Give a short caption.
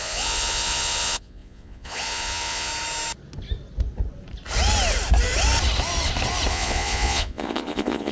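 Cordless drill with a step bit running in four short bursts through the van's roof panel, its whine climbing in pitch as each burst starts. The last burst wavers in pitch as the bit cuts through body filler on the roof.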